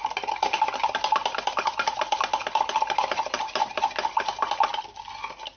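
Spoon stirring a liquid dressing in a plastic measuring jug to dissolve the powdered sugar: rapid, even clicking and scraping of the spoon against the jug's sides, easing off briefly near the end.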